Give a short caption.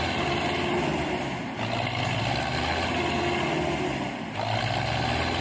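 Diesel engines of two Belarus (MTZ) tractors working hard under heavy load, hauling a loaded trolley through mud.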